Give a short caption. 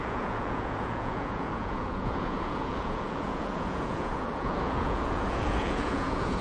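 Steady, mostly low-pitched rush of wind and road noise while riding a scooter among traffic.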